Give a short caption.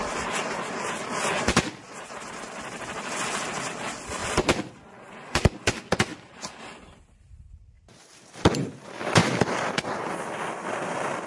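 A ground chakkar (spinner firework) hissing steadily as it throws a jet of flame and sparks.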